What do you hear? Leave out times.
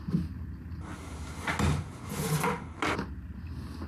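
Clothes being handled and moved around.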